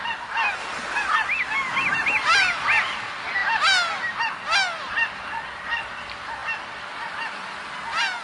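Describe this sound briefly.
Gulls crying in a flock: many short overlapping calls, with several steep downward-sliding cries, over a faint steady wash.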